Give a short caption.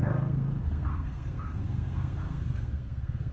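Small motorcycle engine running at low speed close by, a steady low rumble.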